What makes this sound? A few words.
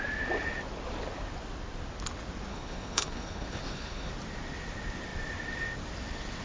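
stream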